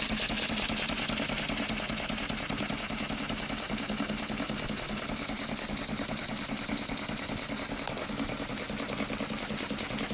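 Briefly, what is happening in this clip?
Small vertical steam engine running on compressed air at about 1 bar: a rapid, even beat of exhaust puffs with a steady hiss of escaping air.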